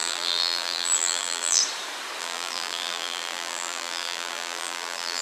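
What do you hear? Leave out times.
Small birds chirping and twittering in quick short notes over a steady outdoor hiss.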